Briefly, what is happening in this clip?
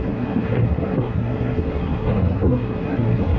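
Local electric train running along the line, heard from inside the passenger car: a steady rumble of wheels on rails, with scattered sharp clacks over the rail joints.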